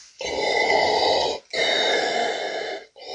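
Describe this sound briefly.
A man breathing slowly and heavily into a mug held over his mouth, imitating Darth Vader's mask respirator.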